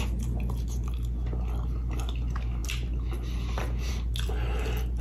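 A person chewing a mouthful of soft chili cheese fries close to the microphone, with scattered soft, wet mouth clicks and smacks.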